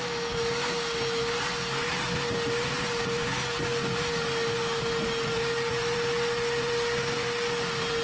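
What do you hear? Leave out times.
Shop vacuum running steadily while the boat's upholstery and deck are vacuumed. Its motor whine wavers slightly as the nozzle moves over surfaces.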